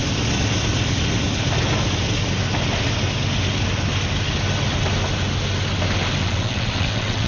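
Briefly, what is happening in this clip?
BNSF freight train passing.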